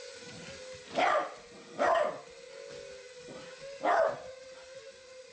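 A small dog barks three times: two barks close together a little under one and a half seconds in, and a third more than half way through. Under the barks runs the steady, slightly wavering whine of the tiny FPV wing's small electric motor.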